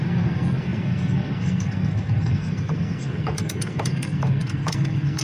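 Hand tools and metal fittings clicking and clinking as coolant hoses are worked off a Caterpillar C15 engine: scattered sharp clicks, thicker in the second half, over a steady low hum.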